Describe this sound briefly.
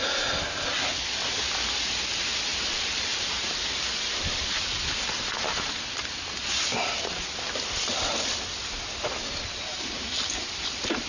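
Scattered knocks and scrapes over a steady hiss while working the freshly dug hole.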